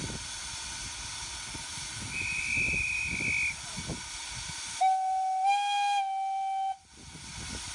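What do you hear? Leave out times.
Quarry Hunslet steam locomotive "George B" blowing its whistle for departure.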